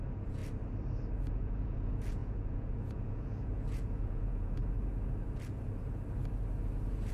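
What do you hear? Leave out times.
Steady low rumble of a truck on the road.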